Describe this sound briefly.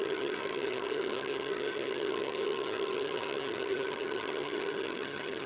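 Hand-held hair dryer blowing steadily, a continuous fan hum and rush of air as wet hair is blow-dried.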